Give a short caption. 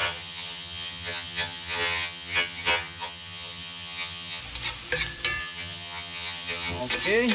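A metal slotted spatula repeatedly scraping and knocking against a cast iron skillet as dove meat, onion and garlic fry in oil, with a steady sizzle underneath.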